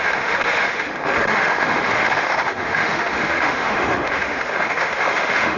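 Steady rushing noise of skiing downhill: wind buffeting a helmet-mounted camera microphone, mixed with skis sliding and scraping over packed snow.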